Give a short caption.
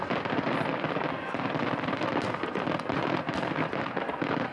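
Aerial firework shells bursting in a rapid, continuous barrage.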